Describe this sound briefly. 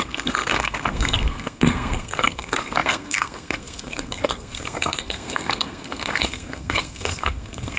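Close-miked chewing of shrimp fried rice: irregular soft crunches and wet mouth clicks.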